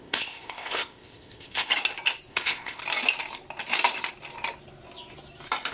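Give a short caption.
Kitchen utensils knocking and clinking as they are set into holders: a knife going into a wire rack, wooden cutting boards and wooden spoons and spatulas set into ceramic utensil holders.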